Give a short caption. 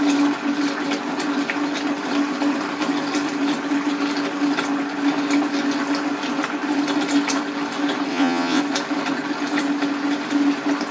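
Steady water noise with a constant low hum and fine crackling clicks throughout.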